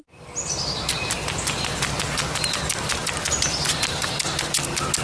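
Outdoor countryside ambience with small birds chirping, starting about half a second in: many short, sharp, irregular chirps over a low steady hum.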